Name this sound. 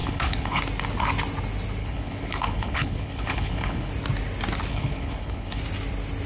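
clicks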